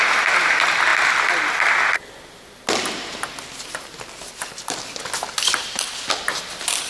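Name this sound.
table tennis rally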